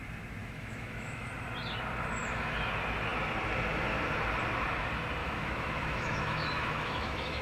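A distant vehicle passing, its rushing noise swelling from about half a second in and easing off near the end, over a low steady hum. A few faint, high bird chirps.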